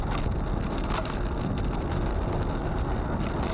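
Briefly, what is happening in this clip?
Steady wind buffeting and rolling rumble from riding along a paved trail, with scattered sharp knocks from bumps in the surface. A faint whine comes and goes.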